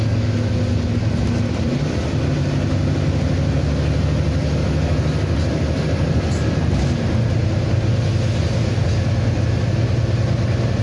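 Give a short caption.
Inside a Volvo B9TL double-decker bus under way: its six-cylinder diesel engine running steadily.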